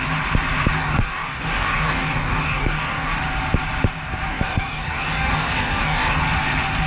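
Steady rushing wind and rolling noise on a GoPro's microphone while riding a fat bike over sand, broken by about ten short, sharp low knocks from the bike and camera mount.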